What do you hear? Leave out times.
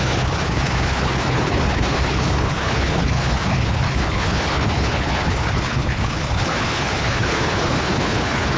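Steady wind rumbling on the microphone over the even wash of the sea.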